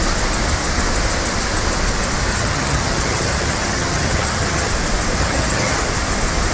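Iguazu Falls' many cascades of water pouring into the gorge: a steady, even rushing roar with a low rumble underneath.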